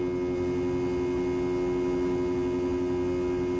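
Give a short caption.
Cabin sound of a Boeing 717-200's tail-mounted Rolls-Royce BR715 turbofans at takeoff thrust: a loud steady drone with a constant whine over a rumble, heard through the takeoff roll and into the climb.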